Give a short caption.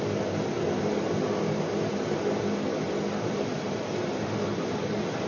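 Dash 8's twin turboprop engines and propellers running with a steady drone and a low hum, heard inside the cockpit.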